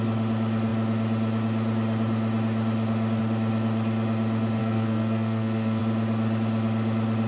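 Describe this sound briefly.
Hematocrit centrifuge rewired with a thyristor and DIAC speed regulator, its motor spinning the capillary-tube rotor at steady speed during a 5-minute blood-spin run. A constant low hum that does not change in pitch or loudness.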